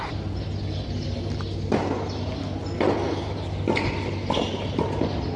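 Tennis rally on a hard court: a ball struck by rackets and bouncing, heard as about half a dozen sharp pops roughly a second apart, starting about two seconds in.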